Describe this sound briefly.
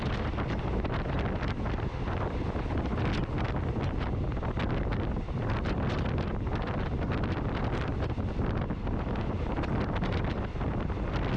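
Steady wind buffeting the microphone over the low rumble of a moving vehicle.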